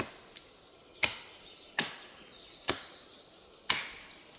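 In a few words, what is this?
bow saw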